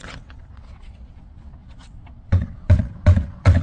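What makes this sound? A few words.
thump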